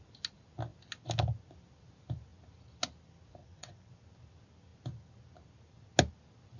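A lock pick working the pin tumblers of a Brinks 30 mm brass padlock during single-pin picking: faint, irregular metallic clicks and ticks, about a dozen in all, the sharpest about six seconds in.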